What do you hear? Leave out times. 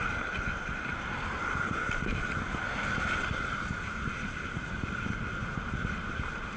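Bicycle ride on a wet road heard from a handlebar-mounted camera: wind buffeting the microphone and tyres hissing on the wet surface.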